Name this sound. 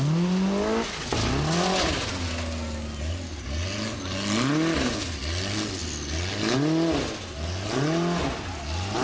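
race engine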